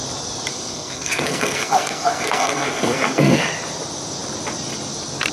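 Steady high-pitched chirring of insects, with scattered light clicks and rustles of handling through the middle.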